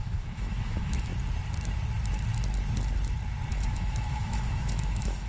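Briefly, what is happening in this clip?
Steady low rumble of travel noise, wind and road, with faint scattered ticks above it.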